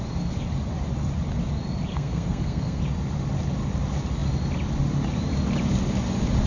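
Steady low rumbling noise that swells near the end, with faint short high chirps about once a second.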